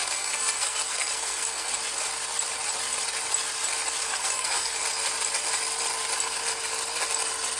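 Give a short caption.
Linemar Feeding Bird Watcher battery-operated tin toy running: its small electric motor and gearing whir steadily.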